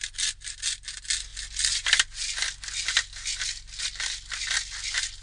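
Handheld salt and pepper grinders being twisted over a steak, a rapid crackling of many short grinding strokes.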